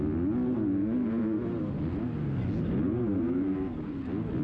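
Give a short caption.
Onboard sound of a 250-class motocross bike engine at race pace, its pitch rising and falling again and again as the throttle is worked and the gears change, over steady rushing noise.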